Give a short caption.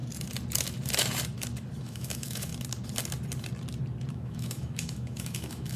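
Hands handling jewelry and a crinkly wrapper on a marble board.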